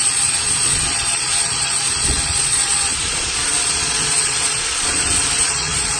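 Angle grinder running steadily against a 20 mm round steel bar, grinding a small flat into it so the pulley's set bolts can grip without slipping. A high whine joins in about halfway through.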